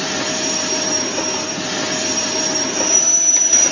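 Vacuum cleaner running with a steady high whine over a rushing hiss, then switched off near the end, the motor's whine falling in pitch as it winds down.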